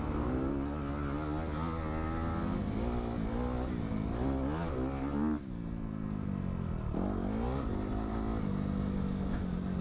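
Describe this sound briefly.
Honda CRF250RX's single-cylinder four-stroke engine under way on a dirt trail, its pitch rising and falling as the throttle is worked and gears change.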